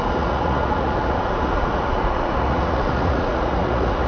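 Steady running noise of a Can-Am Spyder RT Limited three-wheeler cruising on the road: the Rotax three-cylinder engine's low hum under a constant wash of drivetrain, tyre and road noise.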